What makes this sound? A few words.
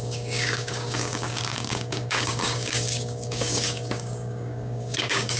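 paper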